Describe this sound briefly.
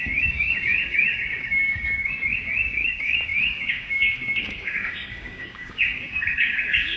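Bird-like twittering.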